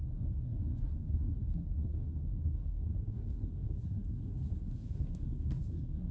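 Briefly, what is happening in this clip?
Steady low rumble of engine and road noise inside a moving van's cabin.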